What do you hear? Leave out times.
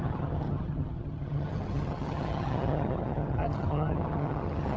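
Wind rushing over the microphone of a bicycle-mounted camera riding along a paved trail, a steady low rumble, with road traffic from the adjacent causeway mixed in.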